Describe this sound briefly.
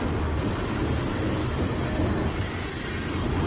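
Double-stack intermodal container cars rolling past close by.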